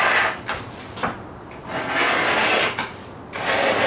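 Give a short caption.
A razor knife scoring a sheet of Formica laminate along a metal straightedge.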